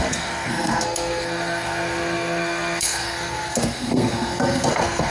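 Smooth-jawed Knipex pliers wrench clicking and knocking against a brass faucet fitting while a faucet stem nut is tightened under a sink: a few scattered knocks, then a quick cluster of louder clicks near the end.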